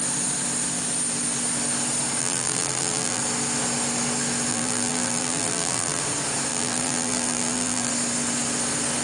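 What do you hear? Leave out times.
Kohler 750REOZMB diesel generator set, its Mitsubishi S12A2 V12 diesel engine running steadily at constant speed, with a steady high whine over the engine note.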